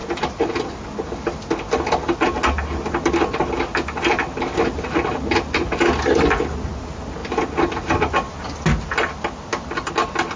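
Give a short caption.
Irregular small clicks and light taps of tools and metal and plastic parts being handled while working inside a Tower air fryer, some knocks sharper than others.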